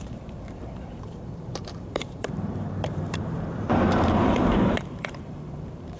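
A steel trowel knocking and scraping in a small plastic bucket of mortar: a few sharp clacks, and about three and a half seconds in, a scrape lasting about a second. A vehicle runs steadily underneath.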